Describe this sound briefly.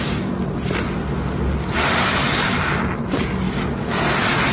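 Red porous bath sponge loaded with soapy water and suds, squeezed by gloved hands.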